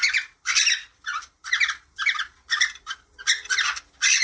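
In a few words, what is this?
cockatiel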